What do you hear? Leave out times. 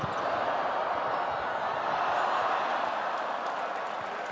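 Tennis rallies in an indoor arena: sharp racket-on-ball hits and ball bounces.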